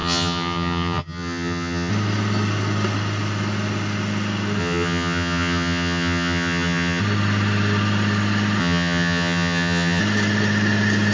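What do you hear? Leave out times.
Diesel engines of heavy earthmoving machinery running steadily.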